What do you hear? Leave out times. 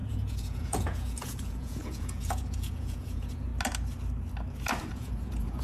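Scattered small clicks and taps of hand tools and parts being handled while changing the spark plug and ignition coil on a BMW B58 engine.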